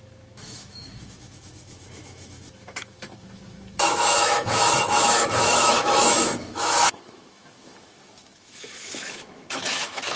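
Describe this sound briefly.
Abrasive paper on a hand-held block sanding down the high spots of a metal surface plate, rubbed back and forth in quick even strokes. The strokes come in several spells broken by quieter pauses.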